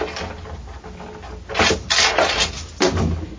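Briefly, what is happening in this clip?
Bernina sewing machine stitching through paper in runs.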